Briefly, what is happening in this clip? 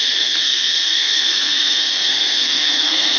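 Steady high-pitched insect chorus droning without a break.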